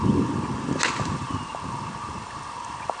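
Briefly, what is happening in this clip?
A golf iron striking the ball on a full fairway swing.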